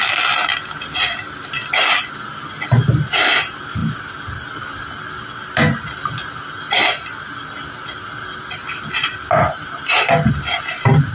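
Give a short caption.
Wooden slotted spatula stirring and pressing mint leaves and an orange in water in a stainless steel pot: a dozen or so irregular scrapes and knocks of wood against the pot.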